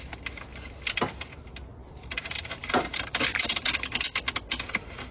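Metal hand tools, sockets and a wrench, clinking and clicking as they are handled, with a quick run of sharp metallic clicks and rattles from a little before halfway to near the end.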